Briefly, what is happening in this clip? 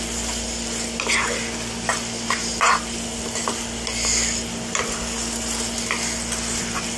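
Spatula stirring and tossing instant fried noodles in a nonstick frying pan. Irregular clicks and scrapes against the pan come over a low sizzle.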